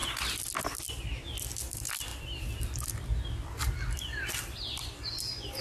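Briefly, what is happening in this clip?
Cast net rustling and crackling as caught fish are picked out of the mesh, with scattered sharp irregular clicks. Birds chirp in the background.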